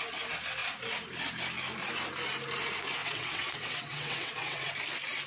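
High-pressure washer spraying, a dense fluttering hiss, with the washer's motor humming steadily from about a second in until just before the end.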